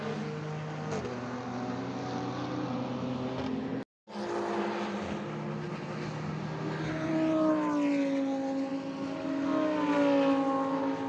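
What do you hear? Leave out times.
Sports cars driving past on a race circuit, their engine notes sliding down in pitch as they go by and rising and falling again later as more cars pass.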